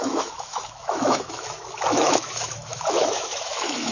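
Water splashing in repeated noisy surges, roughly once a second.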